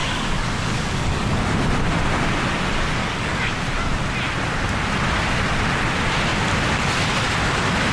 Estrada da Praia, Malpica, La Coruña, Espagne - Waves at Praia de Seaia
Waves at Praia De Seaia, Malpica, Galicia, Spain, Zoom H6
18 August 2019, 17:58